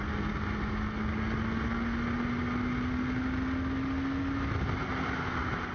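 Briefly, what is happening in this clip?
1985 Suzuki GS700ES air-cooled inline-four motorcycle running at road speed, with wind rushing over the microphone.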